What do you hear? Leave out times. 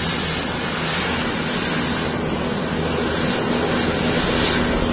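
An airplane taxiing: a steady engine rumble and rushing noise with a few low steady tones, growing slowly louder.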